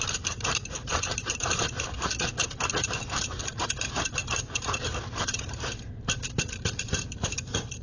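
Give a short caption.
An apple being grated on a stainless-steel box grater.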